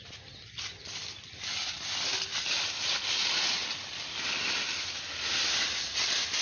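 Dry fallen leaves crackling and rustling as a small child wades and scuffles through a pile of them, building up about half a second in and loudest in the middle and again near the end.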